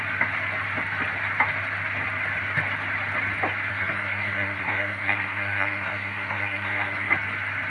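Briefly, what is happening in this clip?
Hotpoint Ariston front-loading washing machine turning a load of wet plush toys during its rinse cycle: a steady churning of water with a low hum and a few soft knocks.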